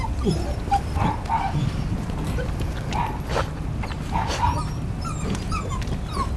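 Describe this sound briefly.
A litter of young hound puppies whimpering and giving short, high squeaks and yelps, scattered throughout.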